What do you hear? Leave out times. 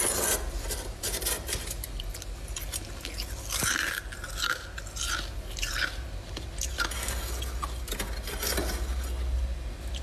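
Freezer frost being bitten and chewed: many irregular crunches over a steady low hum.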